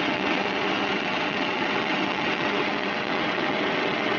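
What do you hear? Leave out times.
Electric stand mixer's motor running at a steady hum, its whisk beating egg whites and sugar into meringue.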